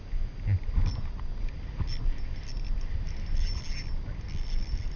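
Spinning reel clicking and ticking as line is wound in, busiest about four seconds in as a fish strikes, with wind buffeting the microphone.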